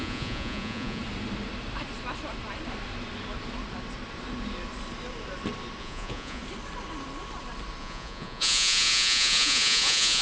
Düsseldorf, HBF, Gleis - düsseldorf, hbf, gleis 18
At the main station on track numer 18
soundmap nrw: social ambiences/ listen to the people - in & outdoor nearfield recordings
24 January, 16:02